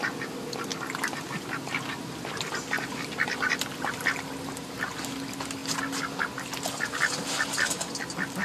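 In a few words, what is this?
duck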